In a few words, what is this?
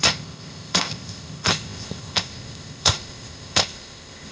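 hoe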